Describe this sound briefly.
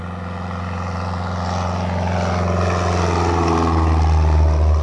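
Propeller airplane flying past: a steady engine drone grows louder.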